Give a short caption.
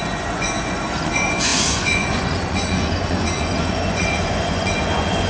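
Union Pacific diesel freight locomotives approaching along the track.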